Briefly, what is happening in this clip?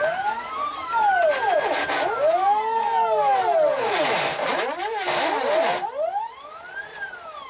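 Stepper motors of a homemade plywood CNC router driving the axes along threaded rods.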